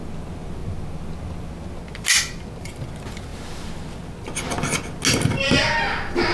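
Two sharp plastic clicks about three seconds apart from a small plug adapter being handled at a wall socket.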